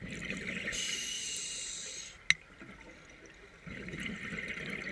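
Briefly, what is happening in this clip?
Scuba diver breathing through a regulator underwater.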